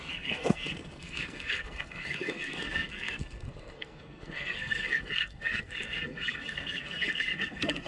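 Spinning reel being cranked, a steady whir that stops for about a second near the middle as the rod is swung, then starts again. Scattered knocks and clicks from handling the rod and reel.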